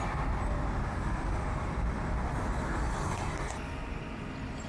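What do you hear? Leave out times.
Road traffic on a city street.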